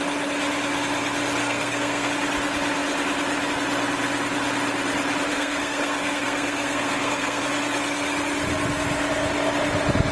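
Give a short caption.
SIP Hydroptic 8 jig borer running with its boring bar cutting a cylinder of an AMC/Jeep 258 inline-six block: a steady machine hum with an even hiss.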